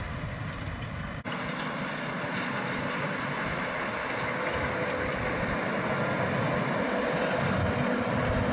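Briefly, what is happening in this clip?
Tractor engine running steadily in a hay field.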